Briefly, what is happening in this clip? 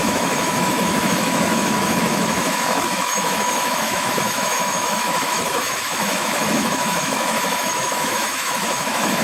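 Eurocopter AS350B-2 AStar helicopter running on the ground with its rotors turning. The Turbomeca Arriel turboshaft gives a steady high whine over the even rush of the main rotor.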